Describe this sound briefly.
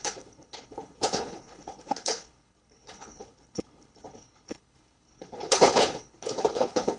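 Plastic containers and lids being handled on a tabletop: scattered clicks and knocks.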